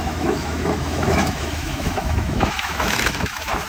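Hyundai hydraulic excavator's diesel engine running steadily while its attachment breaks up timber and roof-tile demolition debris, with irregular cracking and crunching of wood. A louder rush of noise comes about three seconds in.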